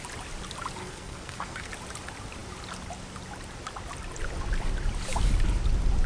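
Water lapping and trickling, with many small plinks and splashes. A much louder low rumble comes in about four and a half seconds in.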